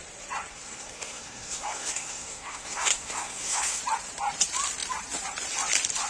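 A run of short, high animal calls, about three a second and thickest in the second half, over scattered light clicks and rustles.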